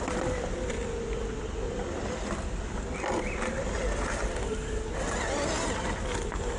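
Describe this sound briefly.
Small electric motor and gearbox of a WPL C24 1/12-scale RC crawler whining as it crawls over riverbed stones, the pitch wavering with the throttle.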